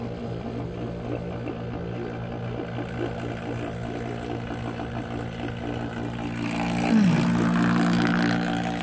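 HVAC vacuum pump running steadily with a low motor hum while it evacuates an air-conditioning line set. About seven seconds in, a louder swell with a falling pitch rises over the hum for two or three seconds, then fades.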